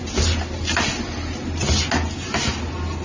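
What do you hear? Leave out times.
Hand mixing semolina and flour with water in a metal bowl.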